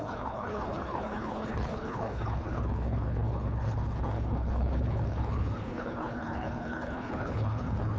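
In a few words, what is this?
siren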